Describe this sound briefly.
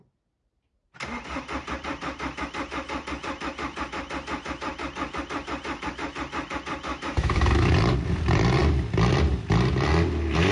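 Ford Escort mk4 Express 1.8 diesel engine's first start after 22 years standing.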